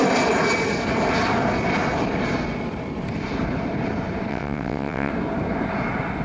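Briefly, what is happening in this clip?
Airbus A320-214's twin CFM56 turbofans at takeoff thrust as the jet lifts off and climbs away.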